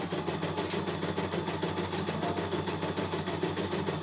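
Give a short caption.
CNY E900 computerized embroidery machine stitching a design, its needle clattering in a fast, even rhythm.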